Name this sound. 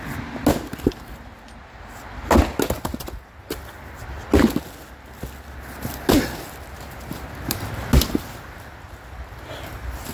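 splitting maul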